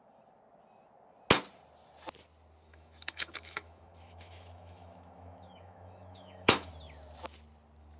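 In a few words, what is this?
air rifle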